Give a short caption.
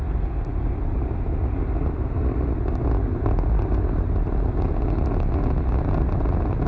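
Falcon 9 first stage's nine Merlin engines during ascent.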